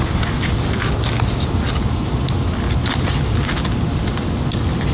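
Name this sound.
knife on wood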